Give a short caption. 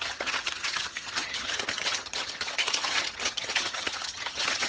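A plastic cotton candy bag crinkling without pause as hands pull and twist at its top.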